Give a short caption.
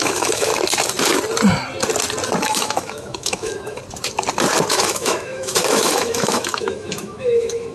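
Plastic cereal bag crinkling and a cardboard cereal box knocking as they are handled and set down in a plastic shopping cart.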